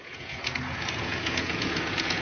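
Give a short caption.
HO scale model streetcar running on track: a small electric motor's steady whir with wheels clicking over the rails.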